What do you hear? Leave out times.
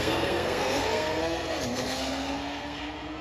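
Performance vehicle engine at hard acceleration.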